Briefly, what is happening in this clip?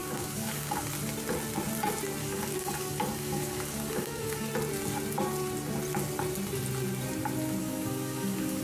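Chopped onions sizzling in hot oil in a frying pan as they are stirred.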